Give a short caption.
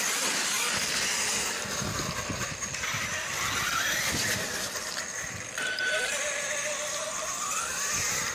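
Traxxas E-Revo brushless RC truck driving on wet, slushy pavement, its electric motor whining up and down in pitch with the throttle.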